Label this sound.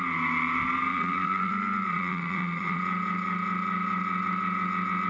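drone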